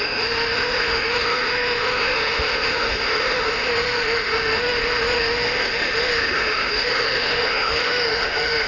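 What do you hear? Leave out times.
Electric 550 brushed motor and geartrain of a 1/10 scale RC rock crawler whining as it drives over rocks, the pitch rising and falling with the throttle.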